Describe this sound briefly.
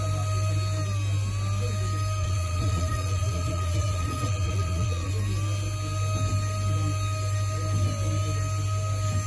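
Jeweller's electric micromotor handpiece with a small cutting wheel running at high speed while it engraves cuts into gold chain links.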